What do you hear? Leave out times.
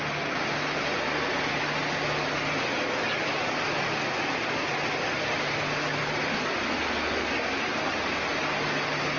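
Steady rushing of an artificial waterfall pouring into an otter exhibit pool, with a low hum that comes and goes underneath.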